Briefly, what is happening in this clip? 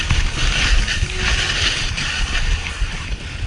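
Skis sliding and scraping over snow, a hiss that swells and fades with each turn, over a low rumble of wind on the microphone.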